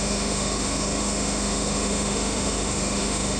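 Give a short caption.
Portable band sawmill's engine running steadily.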